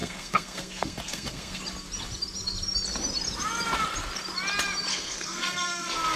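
Footsteps crunching through dry leaf litter and snapping twigs. From about halfway, birds call: a run of quick high chirps, then several arched calls, the last and loudest held for about a second near the end.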